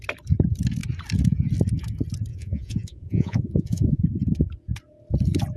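Irregular clicks and light knocks from a fishing handline being worked on a plastic hand spool held close to the microphone, over an uneven low rumble.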